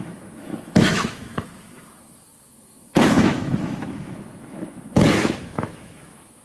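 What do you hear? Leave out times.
Aerial shells from a nine-shot, 500-gram consumer firework cake bursting in the sky, each a sharp bang that trails off in a long rumble.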